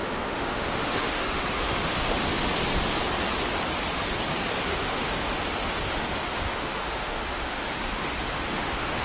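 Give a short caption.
Small sea waves breaking and washing over sandy shallows.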